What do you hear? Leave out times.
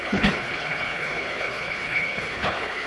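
Cordless stick vacuum running with a steady motor whine.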